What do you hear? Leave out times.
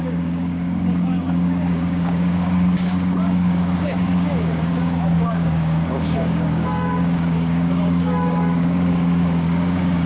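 Sports car engine idling steadily.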